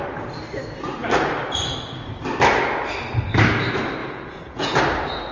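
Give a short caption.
Squash rally.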